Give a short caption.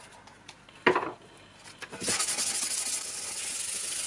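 Sandpaper rubbed by hand over the sheet-metal housing of a car heater blower, scuffing it back for painting.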